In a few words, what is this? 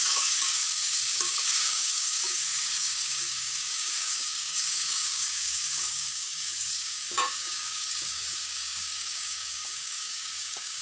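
frying pork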